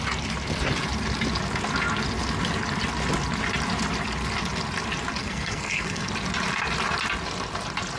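A bucketful of live American signal crayfish crawling over one another, giving a faint crackle of scattered clicks and scrapes from their shells and claws. A few louder clicks come about six and a half seconds in.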